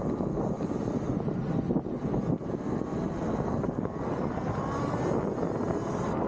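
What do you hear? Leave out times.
Wind buffeting the microphone and tyre rumble from a Talaria Sting MX4 electric dirt bike riding on city streets. A faint motor whine rises and falls in pitch as the bike speeds up and slows.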